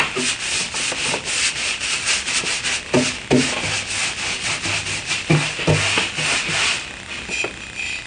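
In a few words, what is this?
paintbrush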